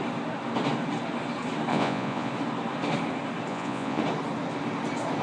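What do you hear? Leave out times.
JR Kyushu 815 series electric train running, heard from inside the rear cab: a steady rumble of wheels on rail with irregular clicks and knocks as the wheels pass over rail joints.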